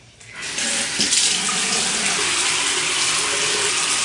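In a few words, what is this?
faucet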